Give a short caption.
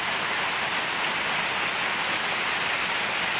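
Small waterfall pouring over a mossy stone wall and splashing onto people bathing under it: a steady, loud rush of falling water.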